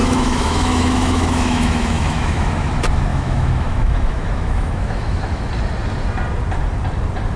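An SUV driving past close by through an intersection: engine hum and tyre noise swell, then fade away over about four seconds, the pitch dropping slightly as it goes by. A single sharp click near the middle.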